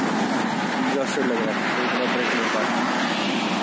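Steady road traffic noise from passing cars and motorbikes, a continuous rushing hum with no single loud event.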